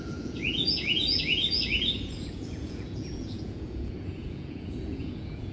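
A songbird singing one short phrase of about four quick rising whistled notes, a little under half a second apart, about half a second in, over a steady low background noise of the outdoors.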